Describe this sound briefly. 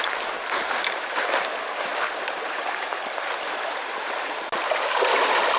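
Shallow creek running over a riffle, with footsteps through long grass.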